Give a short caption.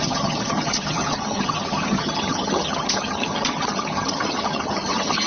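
Chicken curry bubbling at a boil in a large iron wok over a wood fire, a steady simmering hiss with a few sharp pops.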